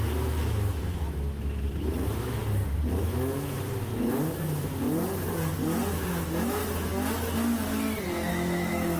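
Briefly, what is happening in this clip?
Opel rally car's engine revved repeatedly at a standstill in quick rising-and-falling blips.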